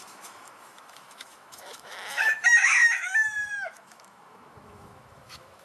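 A rooster crowing once, a little over one and a half seconds in: a single loud crow lasting under two seconds that holds its pitch and then drops off at the end.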